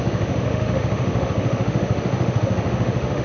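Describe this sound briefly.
Motorcycle engine running steadily while riding, with an even, rapid pulsing beat.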